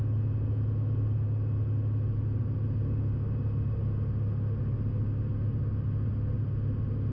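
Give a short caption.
Steady drone of a Piper PA46 Malibu's single piston engine and propeller at approach power on final approach.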